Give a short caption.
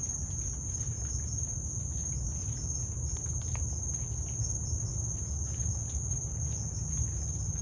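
Crickets trilling in a steady, high-pitched night chorus, with a low rumble underneath.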